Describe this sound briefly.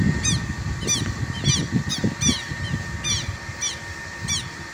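Southern lapwing (quero-quero) calling over and over.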